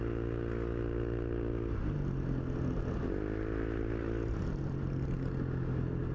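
Honda Click 125i scooter's single-cylinder engine running loud through an aftermarket MT8 racing exhaust while being ridden, the pitch dropping as the throttle eases about two seconds in, rising again briefly, then dropping and holding steady from about four and a half seconds in.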